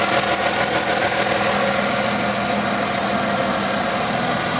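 A 1998 Plymouth Voyager's 3.3-litre V6 idling steadily, heard close up over the open engine bay.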